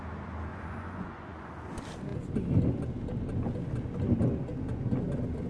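Steady cabin noise of a running car heard from inside. From about one and a half seconds in there are scattered clicks and rustles, with faint muffled voices under them.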